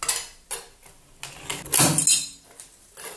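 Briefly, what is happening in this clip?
Homemade lever shear made from an old saw blade cutting thin sheet metal.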